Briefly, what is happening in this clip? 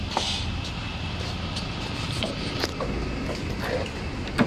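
Knocks and clicks of a car door being handled and someone getting into the driver's seat, over a steady low hum.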